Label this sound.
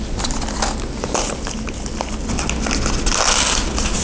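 plastic bag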